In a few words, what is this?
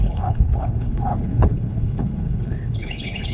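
bird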